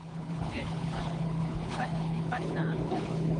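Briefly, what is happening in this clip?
Outboard motor of a small boat running at speed over rushing water and wind.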